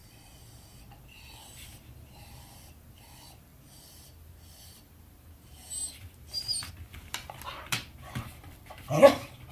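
Beagle whining and huffing in short high-pitched bursts from about five and a half seconds in, then giving one loud bark followed by a smaller one near the end: demand barking for its dinner.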